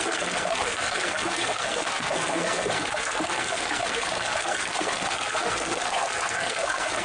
stream finland2
A small stream in the woods of Finland.
Quite bubbly and vivid.
field-recording, ambient, stream, nature, river, water